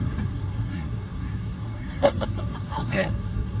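Steady low rumble of a car's engine and tyres heard from inside the cabin while driving, with a few short words spoken about two to three seconds in.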